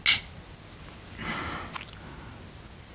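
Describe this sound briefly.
Folding pocket knives being handled and set side by side.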